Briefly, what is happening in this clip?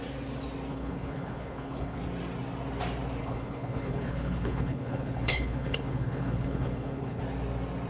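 Glass beer bottles clinking as they are taken out of a drinks cooler.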